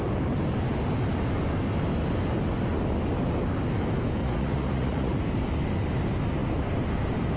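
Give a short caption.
Motorcycle riding at speed.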